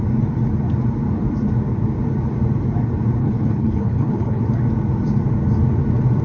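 Steady low rumble inside a Boeing 737 cabin as the airliner taxis, its jet engines running at taxi power.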